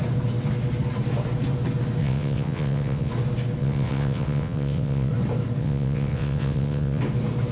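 Classroom room tone: a steady low hum with a faint steady tone above it, and scattered small clicks and rustles, one sharper click right at the start.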